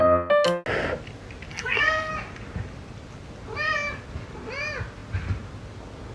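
A short piano phrase ends about half a second in. Then a domestic cat meows three times, each meow rising and falling in pitch, with a fainter fourth call after the third.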